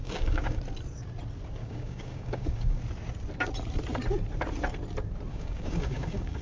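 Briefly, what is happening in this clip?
Lumps of charcoal clicking and knocking against each other as they are handled and arranged in a grill pot, with irregular clacks throughout over a steady low hum.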